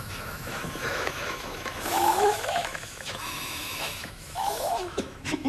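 A young man's muffled cries and heavy breathing through a gas mask forced over his face, with one outburst about two seconds in and another a couple of seconds later.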